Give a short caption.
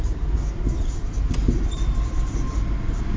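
Marker pen writing on a whiteboard: soft scratching strokes with a few brief high squeaks.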